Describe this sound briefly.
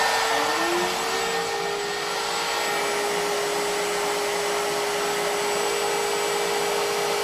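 Router on a CNC router table spinning up to speed.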